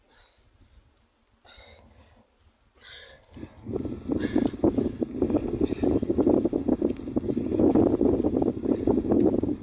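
A few short, sharp exhalations from a man working out, followed from about three and a half seconds in by a loud, dense crackling rustle that eases off near the end.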